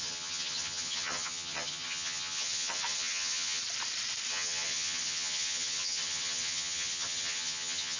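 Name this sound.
frying food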